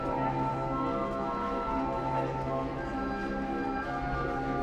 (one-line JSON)
{"title": "Masurenallee, Messe, Berlin, Deutschland - underpass, street organ, pedestrians", "date": "2019-01-27 10:00:00", "description": "Berlin fair, underpass, a street organ is continuously playing, loads of pedestrians passing by, on their way to the international food fair\n(Sony PCM D50, Primo EM172)", "latitude": "52.51", "longitude": "13.28", "altitude": "52", "timezone": "GMT+1"}